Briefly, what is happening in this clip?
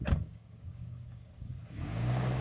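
A 2001 Chevrolet Cavalier's four-cylinder engine idling.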